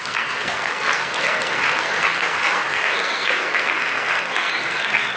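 Audience applauding, many hands clapping at once; it breaks out suddenly and holds steady.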